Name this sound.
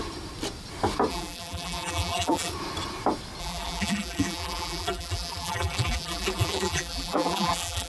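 rotary tool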